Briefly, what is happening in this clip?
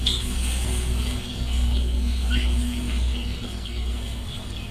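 Many small birds chirping continuously in quick short calls, over a steady low hum.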